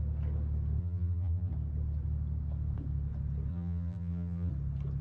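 Boat's outboard motor running, a steady low drone that changes pitch slightly about two and a half seconds in.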